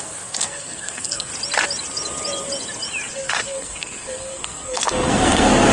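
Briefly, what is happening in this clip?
Birds calling in short repeated chirps, with a few sharp clicks, over a quiet background.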